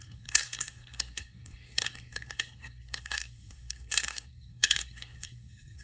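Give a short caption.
Small plastic doll accessories clicking and rattling as they are handled, about a dozen irregular light clicks, over a steady low hum.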